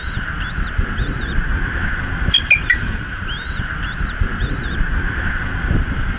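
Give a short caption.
Bald eagle calling.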